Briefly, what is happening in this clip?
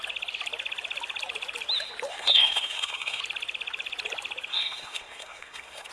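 Small songbird singing loud, rapid trills and fast runs of repeated notes, with softer twittering between phrases.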